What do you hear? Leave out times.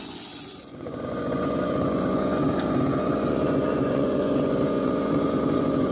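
Mitsubishi TL33 two-stroke engine on a portable water pump running steadily.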